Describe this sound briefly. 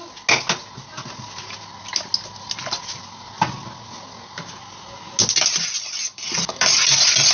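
A metal spoon clinking and scraping against a stainless steel pot while stirring thick tomato sauce. Scattered sharp clinks.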